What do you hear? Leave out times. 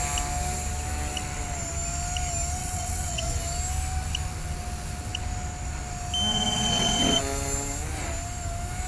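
Blade 180 CFX micro RC helicopter flying some way off: its brushless motor and rotors give a steady thin whine that wavers slightly in pitch as it manoeuvres, over a low rumble of wind on the microphone.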